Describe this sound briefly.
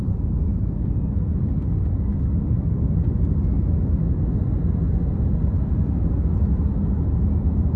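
Steady low rumble of a car driving along at road speed, the engine and tyre noise heard from inside the cabin.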